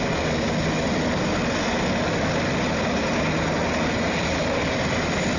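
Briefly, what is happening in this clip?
Sikorsky Black Hawk military helicopters taxiing on the ground, their turbine engines and rotors running loud and steady, with a low rotor throb underneath.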